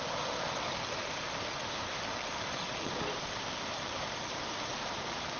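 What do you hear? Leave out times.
Steady hiss of water spraying from a garden hose and falling on the grass and on the geese.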